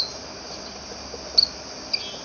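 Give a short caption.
Felt-tip marker squeaking in short, irregular chirps as it writes across a whiteboard, with a few sharp taps of the tip, over a steady high-pitched background hiss.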